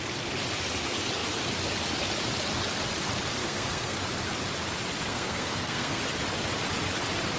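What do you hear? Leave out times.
Small waterfall, water pouring over rock ledges, heard up close as a loud, steady rush.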